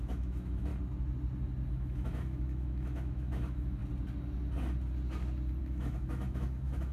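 Steady low rumble of a motor vehicle's engine and running gear heard from inside the cabin, with occasional light knocks and rattles.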